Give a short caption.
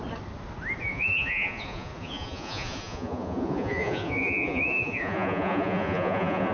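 Outdoor street ambience.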